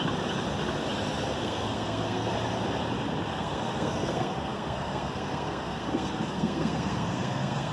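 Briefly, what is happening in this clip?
Diesel freight locomotives running as the train moves off, a low engine hum under wind noise on the microphone, fading slowly as it gets farther away.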